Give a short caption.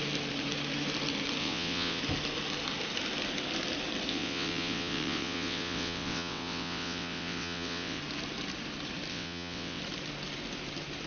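N-scale model trains running on a layout: a steady whir of small locomotive motors, a low hum that comes and goes, over a rain-like rattle of wheels on the track.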